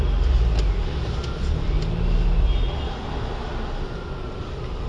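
A small hatchback's engine, seen as a Daewoo Matiz, revving up and dropping back twice over a low rumble while the car is held on its applied handbrake.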